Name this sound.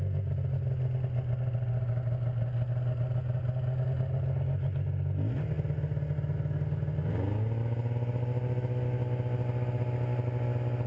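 snowmobile engine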